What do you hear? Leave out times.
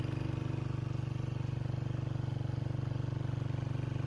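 Motorcycle engine running steadily as it rides along a road, a loud, even hum.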